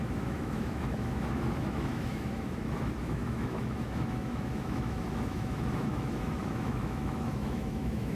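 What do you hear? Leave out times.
Maruti Suzuki Eeco petrol van cruising at highway speed, heard from inside: a steady, loud mix of engine drone, tyre rumble and wind noise.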